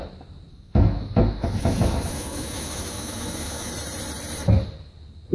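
Kitchen tap running steadily for about three and a half seconds, filling a ceramic mug with water. A sharp knock comes at the very start, and two short clunks of the mug near the end.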